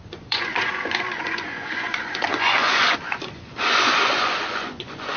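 Handling of a FurReal Squawkers McCaw robot parrot toy: two sharp clicks about half a second in as the switch in its zippered back panel is worked, then rustling and knocking, and a loud harsh rasp lasting about a second near the end.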